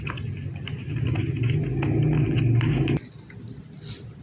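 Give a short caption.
Light plastic clicks and taps from a child handling a toy makeup compact on a tabletop.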